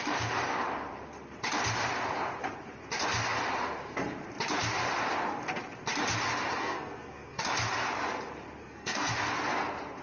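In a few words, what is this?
pile driver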